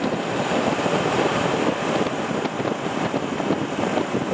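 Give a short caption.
Motorcycles riding at speed in a group: engine noise blended with steady wind rushing over the microphone of the riding bike.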